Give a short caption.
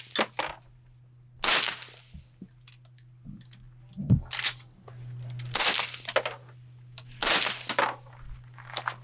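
Suppressed short-barrelled AR-style rifle firing single shots through a prototype .30-calibre suppressor.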